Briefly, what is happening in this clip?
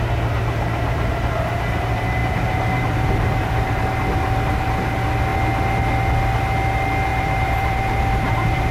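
Odakyu 8000 series chopper-control electric train running under way: a steady low rumble of wheels on track.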